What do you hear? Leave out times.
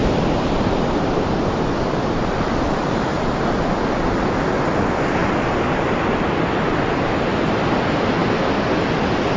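Atlantic surf breaking and washing onto a sandy beach: a steady, dense rush of waves that swells a little now and then without ever dropping away.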